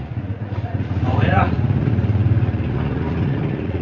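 A small engine running steadily at idle, with a brief voice about one and a half seconds in.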